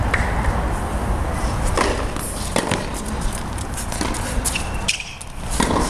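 Tennis rally on a hard court: a handful of sharp pops of the ball off the strings and the court, one to two seconds apart, over a steady low rumble.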